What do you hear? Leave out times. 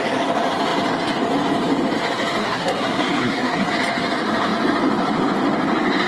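Narrow-gauge steam train running past, its carriages rolling along the track with a continuous loud noise.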